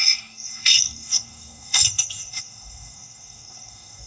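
Two sharp metallic clinks of pitching horseshoes knocking together as they are carried, about a second apart, followed by a few fainter ticks. A faint steady high chirring of insects runs underneath.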